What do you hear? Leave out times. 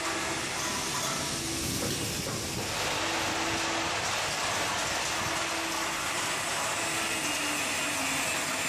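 Vibratory bowl feeders of an automatic hardware packing machine running, white plastic pipe fittings rattling in the stainless steel bowls as they are shaken along the tracks. The rattle is steady and dense, with a steady low hum beneath it.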